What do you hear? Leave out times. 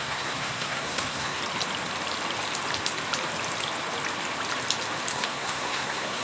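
Steady rain hiss with scattered fine drop ticks.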